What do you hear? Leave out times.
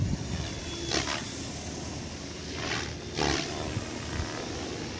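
Electric RC helicopter, a stretched MSHeli Protos with 470mm main blades, flying aerobatics: the spinning rotor blades give several loud swells of whooshing as it flips and manoeuvres, over a steady low rumble.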